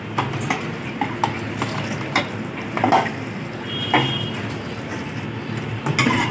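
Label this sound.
ladle and pan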